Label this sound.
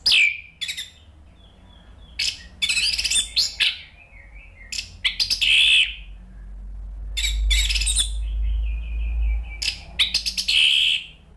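thrush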